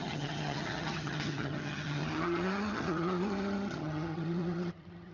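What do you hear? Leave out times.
Skoda Rally2 rally cars, turbocharged 1.6-litre four-cylinder engines, driven hard past on a wet lane, revving up and dropping back through gearshifts, with water spraying off the tyres.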